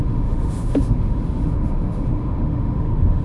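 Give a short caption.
Mini Clubman cabin sound while driving: a steady low engine and road rumble with a thin steady tone above it. Scattered clicks and knocks come through.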